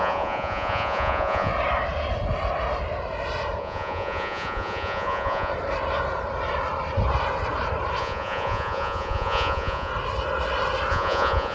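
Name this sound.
model jet turbine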